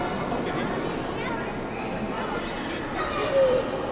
Berlin, Museum für Naturkunde - big hall, ambience
ambience in the big hall of the Museum für Naturkunde. huge skeletons of dinosaurs all around, lots of visitors on this Saturday afternoon
(Sony PCM D50, EM172 binaural)
Berlin, Germany